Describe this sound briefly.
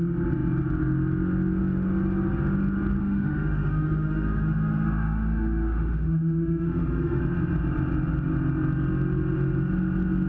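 Race car engine running at racing revs, heard from inside the cockpit, with a constant drone of engine and road noise.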